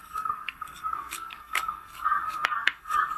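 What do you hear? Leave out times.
Kitchen knife trimming cauliflower florets: a run of short, sharp cuts and snaps, with a faint wavering tone behind them.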